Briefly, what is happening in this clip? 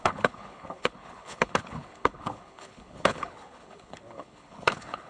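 A run of about ten sharp knocks or cracks at irregular intervals, some much louder than others.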